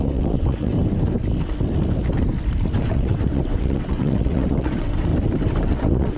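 Mountain bike rolling along a rough dirt trail: steady wind rush on the microphone, with the tyres and bike rattling over rocks and roots in short clicks throughout.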